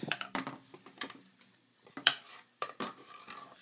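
Handling noise from a WGP Autococker paintball marker being turned over on a wooden table: a few scattered metallic clicks and knocks, the sharpest about two and a quarter seconds in.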